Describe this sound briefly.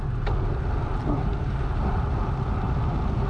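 Steady wind noise on the microphone and tyre rumble from a road bike rolling along a bike path at riding speed, with a few light clicks.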